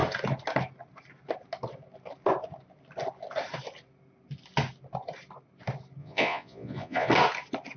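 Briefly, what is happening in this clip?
Upper Deck hockey card packs being torn open by hand: wrappers ripping and crinkling in irregular bursts, with cards and wrappers shuffled between rips.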